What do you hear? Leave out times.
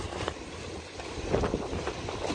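Sandstorm wind gusting hard, a rushing noise with heavy low rumble on the microphone that swells and eases in several gusts.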